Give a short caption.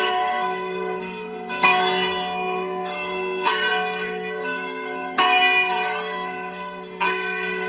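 Four church bells swinging in a full distesa peal, overlapping strikes ringing on with a steady hum beneath.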